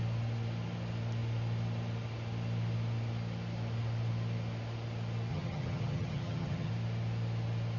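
Cessna 310's twin piston engines and propellers running steadily in flight, heard inside the cabin as a constant low drone with a slow, even pulsing in it.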